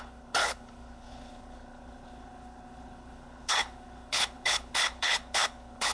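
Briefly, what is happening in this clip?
Airbrush spraying a light dusting coat of paint in many short bursts of hiss.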